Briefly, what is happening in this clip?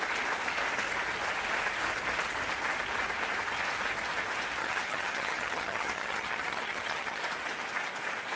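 Audience applause.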